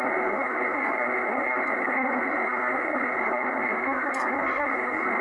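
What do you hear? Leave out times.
Single-sideband receiver audio from a FlexRadio software-defined radio on the 20-metre band: a steady hiss of band noise held inside the narrow voice filter.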